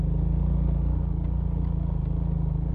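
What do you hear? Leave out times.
Suzuki Smash Revo's small single-cylinder four-stroke engine running steadily under load in first gear on a rough dirt trail, its note staying level, with a few faint rattles from the bike over the bumps.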